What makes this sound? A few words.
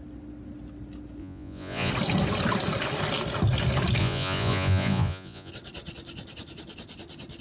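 water tap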